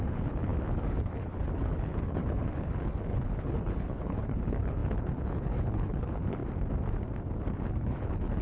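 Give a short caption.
Steady wind rush on the microphone of a camera riding on a moving motorcycle, mixed with the bike's road and engine noise at cruising speed.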